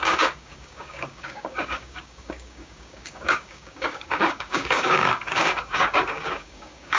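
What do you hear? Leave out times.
Inflated latex balloons handled and twisted by hand.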